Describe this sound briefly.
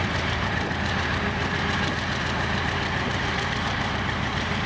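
GE C36-7i diesel locomotive's V16 engine working steadily as it pulls a freight train away, with the freight wagons rolling past.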